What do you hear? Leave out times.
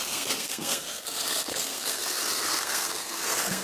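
Thin plastic packaging bag rustling and crinkling unevenly as a heavy inverter charger is pulled out of it and its box.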